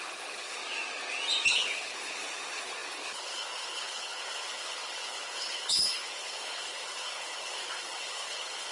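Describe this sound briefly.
Small electric pet clipper running with a steady buzz, its pitch shifting several times as it works the fur.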